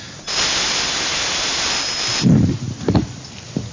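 Loud burst of static hiss from the microphone and sound system, with a thin high whine on top, lasting about two seconds and cutting off suddenly. A few faint knocks follow.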